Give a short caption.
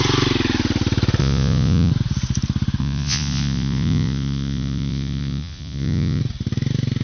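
Off-road dirt bike engine running close by, its revs rising and falling as the throttle is worked over rough forest ground.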